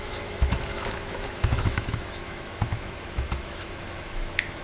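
Typing on a computer keyboard: a run of irregular keystroke clicks with a few duller low knocks in between.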